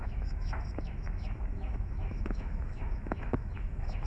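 Chicken chicks peeping over and over in short falling chirps, with a few sharp clicks about three seconds in over a low rumble.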